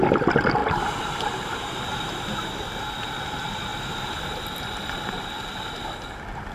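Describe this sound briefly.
Scuba diver breathing through a regulator underwater: quieter inhales with a thin hiss alternate with long exhales of bubbling and gurgling.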